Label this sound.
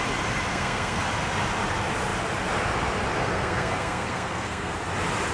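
jet engine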